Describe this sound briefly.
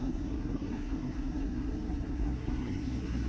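Car driving on a city street, heard from inside the cabin: a steady low engine and road rumble.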